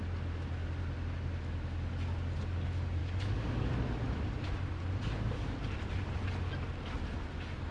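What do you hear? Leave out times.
A 2018 Toyota Tundra's V8 runs with a steady low drone as the truck creeps along a rough dirt trail. Rushing noise swells up several times, and there are a couple of sharp ticks.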